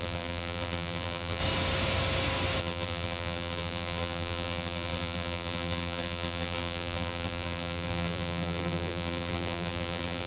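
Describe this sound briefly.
1998 Giddings & Lewis 72-inch CNC vertical boring mill running: a steady machine hum with a few steady whining tones.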